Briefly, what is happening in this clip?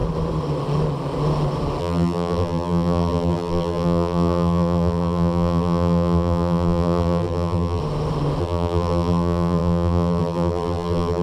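Blade 350 QX quadcopter's four electric motors and propellers humming steadily in a hover, heard loud and close from the camera on board. The pitch dips briefly a few times as it holds position.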